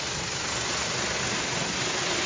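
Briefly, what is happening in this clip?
Pressure washer running, its pump motor humming under the hiss of the water jet spraying onto a car's body to rinse off snow foam.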